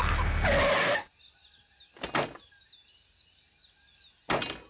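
Small birds chirping in quick, repeated high calls, after a louder mix with a low steady hum cuts off about a second in. A few sharp knocks come about two seconds in and twice near the end.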